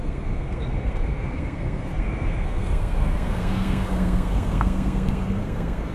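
City street at night: a steady low rumble of road traffic. A steady low hum joins a little past halfway.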